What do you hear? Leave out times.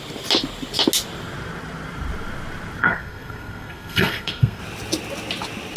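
Kitchen knife chopping vegetables on a wooden cutting board.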